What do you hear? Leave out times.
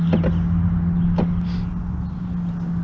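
Small boat motor running with a steady hum.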